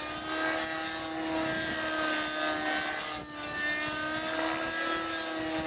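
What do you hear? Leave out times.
Two-stroke glow (nitro) engine of a 50-size Compass 3D Plus RC helicopter running at high revs in flight, its whine wavering up and down in pitch as the helicopter is thrown through aerobatic manoeuvres.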